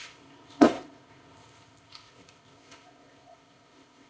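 A chisel trimming a wood-veneer patch on a hardboard surface: a brief scrape, then one sharp, loud chop about a second in as the edge cuts through the veneer onto the board, followed by a few faint taps.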